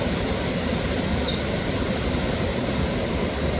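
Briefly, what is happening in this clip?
Steady rushing of water spilling over a dam, a constant loud noise with a deep rumble underneath and no breaks.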